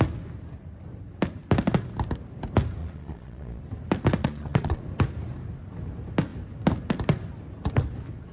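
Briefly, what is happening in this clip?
Aerial fireworks shells bursting.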